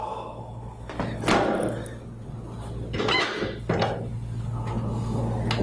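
A few sharp knocks and clunks from a chiropractic drop table as pressure goes into the patient's lower back, over a steady low hum.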